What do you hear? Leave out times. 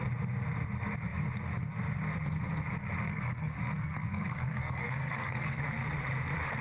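Rushing water and spray from a barefoot water skier's feet skimming the river at towing speed, heard close up, over a steady motorboat engine drone.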